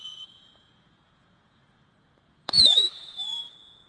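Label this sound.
firework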